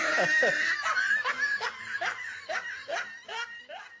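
Laughter right after a joke's punchline: a run of short, repeated ha-ha bursts that trail off near the end.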